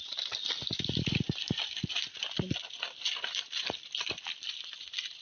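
Live fish flapping inside a mesh net fish trap as it is handled: an irregular patter of slaps and rattles, thickest about a second in.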